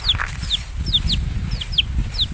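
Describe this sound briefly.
Chicks peeping.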